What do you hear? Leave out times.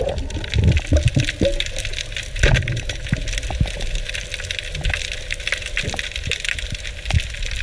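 Underwater sound through an action camera's waterproof housing: water sloshing and gurgling with scattered sharp clicks and knocks.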